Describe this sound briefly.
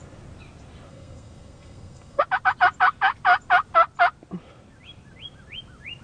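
Wild turkey calling.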